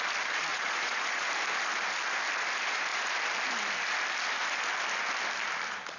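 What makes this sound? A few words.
applause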